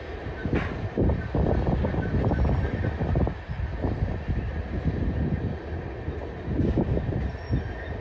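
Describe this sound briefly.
Freight train of tank cars rolling slowly past.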